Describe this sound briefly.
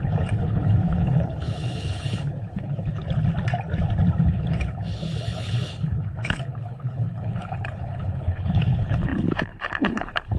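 Underwater sound on a scuba dive.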